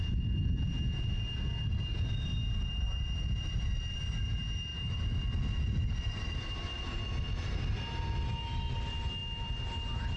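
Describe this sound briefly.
Freight cars rolling slowly past: a steady rumble of steel wheels on rail.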